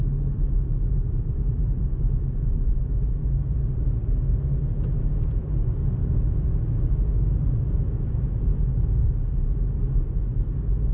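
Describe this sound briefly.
Steady low rumble of a car's engine and tyres on the road, heard from inside the cabin while driving, with faint light ticks now and then.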